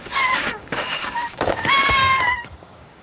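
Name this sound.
baby dragon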